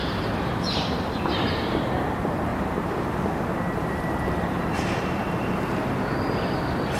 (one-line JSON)
{"title": "Salesiani, Torino, Italy - Ambience of the Salesiani courtyard", "date": "2015-03-19 07:23:00", "description": "Birds, traffic, and echoey voices and footsteps.", "latitude": "45.08", "longitude": "7.68", "altitude": "239", "timezone": "Europe/Rome"}